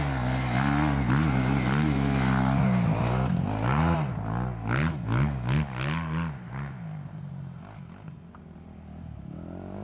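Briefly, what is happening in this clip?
Suzuki RM-Z 250 four-stroke single-cylinder motocross bike revving up and down as it is ridden hard, its pitch rising and falling with each burst of throttle.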